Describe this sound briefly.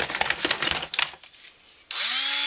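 Cordless power tools and their plastic battery packs being handled and set into a nylon tool bag and a plastic bin: repeated clunks, knocks and rustling.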